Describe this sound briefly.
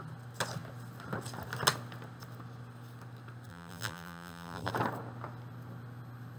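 A felt eraser rubbing marker off a sheet.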